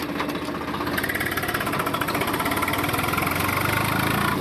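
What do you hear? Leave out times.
Tractor engine running steadily with a knocking beat, rising in pitch a few times. The sound is broken by several brief, abrupt cuts.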